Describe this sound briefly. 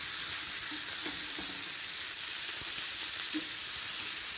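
Poussin pieces and herb-marinated shrimp skewers frying in oil in two pans on a gas hob, a steady sizzle throughout.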